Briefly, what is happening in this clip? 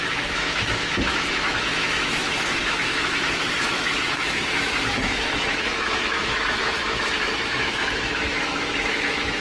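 Chicken pieces cooking in a pot on the stove.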